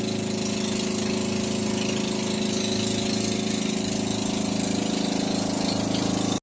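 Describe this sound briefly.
Inboard engine of a motorized outrigger boat (bangka) running steadily under way, over a hiss of wind and water.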